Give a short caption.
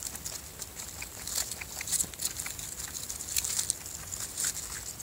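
Flemish Giant rabbit nibbling and chewing grass close up: faint, quick crunching clicks that come in clusters.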